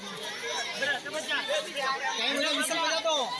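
Indistinct chatter of several voices talking and calling out at once, no clear words.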